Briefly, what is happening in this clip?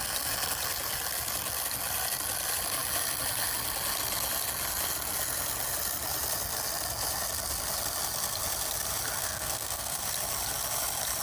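Brass gear train of a clockwork orrery turning, a steady whirr with fine, rapid ticking of meshing gear teeth.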